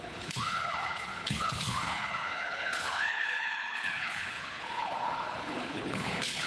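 Kendo fighters' kiai, long high-pitched yells held and bending in pitch, broken by about four sharp cracks of bamboo shinai strikes and stamping feet on a wooden gym floor.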